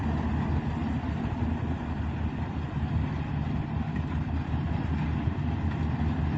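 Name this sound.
combine harvester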